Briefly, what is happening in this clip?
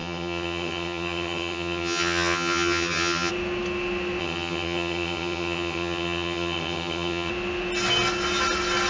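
Table saw running steadily while ripping half-inch plywood into trim strips.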